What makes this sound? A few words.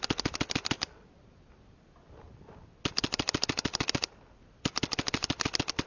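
paintball marker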